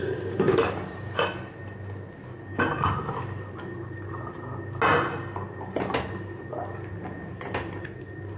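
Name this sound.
ladle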